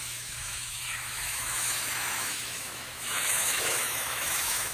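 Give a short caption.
Garden hose spraying water onto a person's head to rinse shampoo out of their hair.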